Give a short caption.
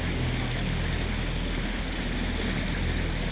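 Motorboat engine running steadily at cruising speed, a constant low drone heard from aboard, with a steady wash of water and air noise over it.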